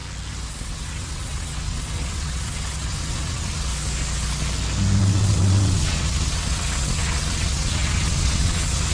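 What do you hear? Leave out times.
A pressure washer's high-pressure jet hissing steadily as a lance blasts dirt off brick block paving, over the steady hum of the machine's engine.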